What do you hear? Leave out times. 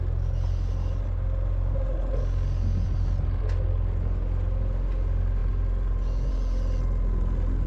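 Boat motor running steadily underway: a constant low drone with a steady hum.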